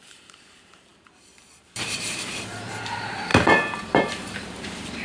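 Two sharp metallic clinks about half a second apart, the first louder, each ringing briefly, as a metal canned-oxygen can knocks against the cans standing beside it. A steady room hiss sets in abruptly about one and a half seconds in.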